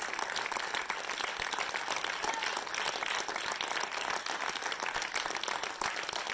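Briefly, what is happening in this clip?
Theatre audience applauding, dense steady clapping from many hands.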